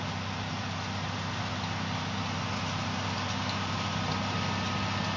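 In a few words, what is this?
tractor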